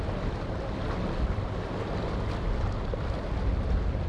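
Boat engines running through a rough inlet, with waves splashing and wind buffeting the microphone in a steady rumble.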